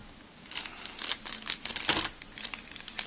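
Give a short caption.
Plastic snack wrapper being handled and opened, with faint, irregular crinkling and crackling.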